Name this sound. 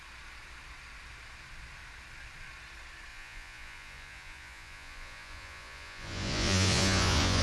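wind noise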